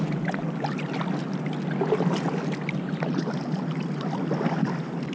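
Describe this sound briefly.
Kayak paddling: the paddle dipping.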